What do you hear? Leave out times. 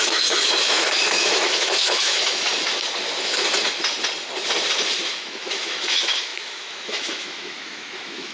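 Two-car KiHa 185 series diesel railcar train passing, its wheels clattering over the rail joints in quick clicks.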